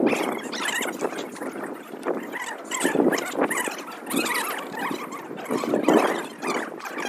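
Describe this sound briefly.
Many birds chirping and chattering continuously, a dense mass of short high squeaky calls with no let-up.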